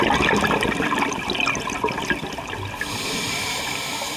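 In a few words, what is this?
scuba regulator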